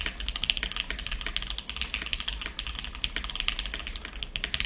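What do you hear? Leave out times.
Continuous typing on a 7V custom mechanical keyboard with Alpaca V2 linear switches lubed with 205g0, GMK keycaps, a polycarbonate plate and gasket mount. The keystrokes come in a dense, even stream, broken by a few short pauses.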